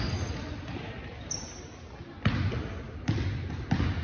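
Basketball dribbled on a sports-hall floor: three bounces about two-thirds of a second apart in the second half, with a short sneaker squeak about one and a half seconds in.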